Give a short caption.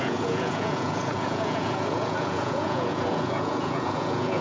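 Off-road 4x4 engine revving.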